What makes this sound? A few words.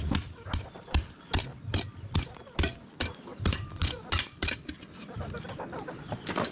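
hoe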